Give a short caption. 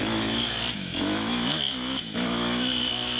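Dirt bike engine being ridden on a rough trail, its pitch repeatedly rising and falling as the throttle is worked, with frequent short knocks and rattles from the bike over bumps.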